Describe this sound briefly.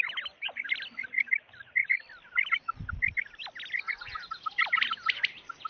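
Female common quails calling: a dense, rapid stream of short, high chirping notes.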